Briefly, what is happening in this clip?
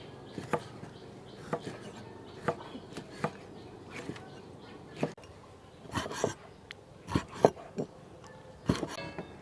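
Water sloshing in a steel bowl as pickled mustard greens are washed by hand.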